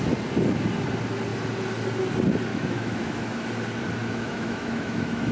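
Electric commuter train running on an adjacent track through the station: a low rumble with steady humming motor tones, and a higher whine from about one and a half seconds in until near the end.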